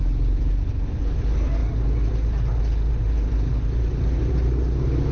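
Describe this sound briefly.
Motorcycle tricycle's engine running steadily, heard from inside the sidecar cab with road rumble. Short voice-like calls rise above it a few times.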